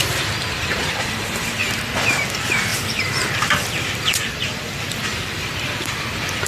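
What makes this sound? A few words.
eggshell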